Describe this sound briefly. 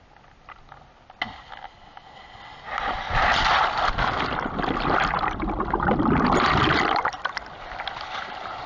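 Choppy sea water splashing and sloshing around a camera at the water's surface, in loud irregular surges.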